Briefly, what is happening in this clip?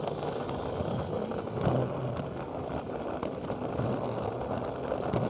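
Battery-powered Plarail toy train running along plastic track: a steady motor whir mixed with the rolling, scraping rattle of its wheels, heard close up.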